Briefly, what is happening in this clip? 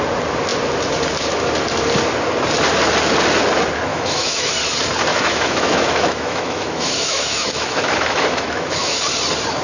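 Valmet 911.3 forest harvester at work: its diesel engine runs steadily, with a hydraulic whine that comes and goes.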